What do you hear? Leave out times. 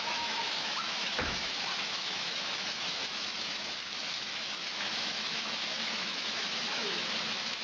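Heavy rain pouring steadily onto a flooded driveway and carport, falling into standing floodwater.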